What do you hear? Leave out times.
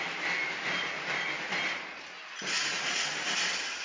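Loud, dense crowd noise.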